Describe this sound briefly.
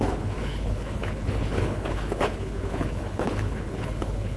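Background chatter of spectators at an outdoor tennis court between points, over a steady low hum, with scattered sharp knocks and clicks at irregular moments.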